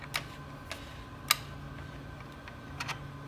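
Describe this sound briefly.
Irregular sharp clicks and ticks of a hex driver working screws out of a 3D printer's plastic extruder cover and of the parts being handled.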